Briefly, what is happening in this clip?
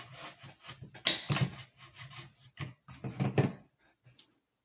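American Tactical Omni Hybrid AR pistol parts being handled on a tabletop: scattered clicks, knocks and rubbing of metal and polymer as the upper receiver is worked and brought to the lower for reassembly. There are clusters of louder clatter.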